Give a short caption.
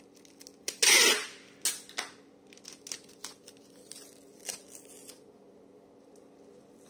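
Packing materials being torn and handled.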